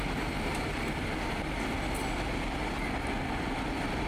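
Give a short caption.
TEP70 diesel locomotive's V16 engine running loudly as the locomotive creeps along at low speed.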